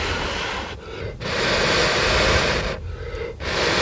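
A man blowing hard and steadily on smouldering campfire embers to keep the fire going: long breathy blows of well over a second each, about three, with short pauses between for breath.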